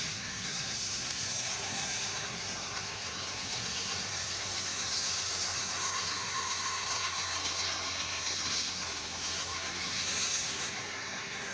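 Union Pacific freight train rolling through a grade crossing, heard from inside a car: a mid-train diesel locomotive passes, then the freight cars follow with a steady rumble and clatter of wheels on rail. A thin wheel squeal rises about halfway through.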